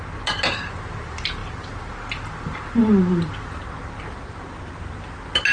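Forks and spoons clinking against ceramic plates a handful of times while eating, the loudest clinks near the end. About two and a half seconds in there is a short low hum that falls in pitch.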